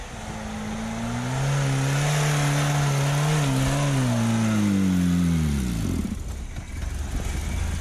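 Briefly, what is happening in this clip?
Suzuki SJ410's small four-cylinder petrol engine revving hard and falling back again and again as the 4x4 pushes through deep snow.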